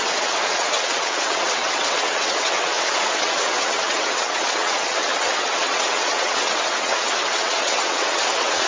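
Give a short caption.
Steady rain falling, an even hiss of drops that neither builds nor fades.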